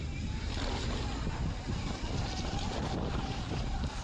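Mountain bike running fast down a muddy dirt trail: steady wind buffeting the microphone, with tyre noise and scattered knocks from the bike over bumps.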